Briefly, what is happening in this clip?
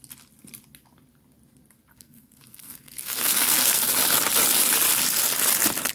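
Paper packaging, red tissue paper and paper-wrapped firecracker packs, crinkling and rustling as it is handled and unwrapped, in several spells with short quiet pauses between them.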